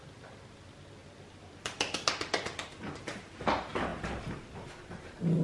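A small dog playing fetch with a toy: a quick run of claw clicks on a hard floor, a knock about three and a half seconds in, then a low growl near the end as the toy is tugged from its mouth.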